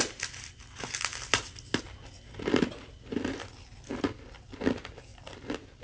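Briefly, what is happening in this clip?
Bites and chewing of a thin sheet of carbonated ice crusted with powdery frost.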